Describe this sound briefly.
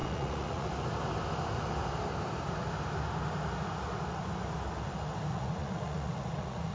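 Boeing 737-800's CFM56 jet engines running at low power as the airliner taxis past on a wet taxiway.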